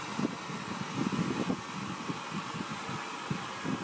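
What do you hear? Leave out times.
Jetcat P20-SE model jet turbine starting up.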